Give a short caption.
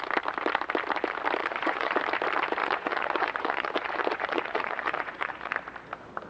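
Audience applauding.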